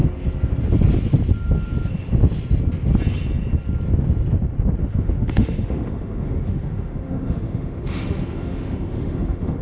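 Heavy, steady mechanical rumble of the A-frame's boom hoist working as the boom is lowered on its wire ropes. Short high beeps sound now and then, and there is one sharp click about halfway through.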